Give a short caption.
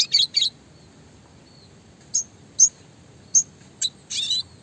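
Red siskin (Spinus cucullatus) singing: scattered short high chirps broken by quick bursts of fast repeated trilled notes.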